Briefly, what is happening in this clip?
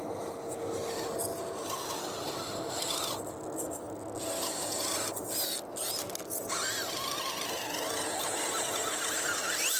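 RC rock crawler's electric motor and geared drivetrain whining as it climbs, the whine rising and falling with the throttle, mixed with tyres scraping and clicking over rock and dirt.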